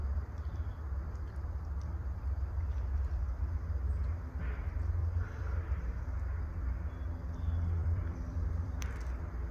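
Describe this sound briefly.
Low outdoor background rumble that swells and eases, with a few faint clicks and taps.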